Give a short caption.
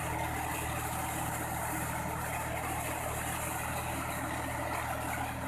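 John Deere tractor's diesel engine running steadily under load as its iron cage wheels churn through a flooded paddy, with water and mud splashing.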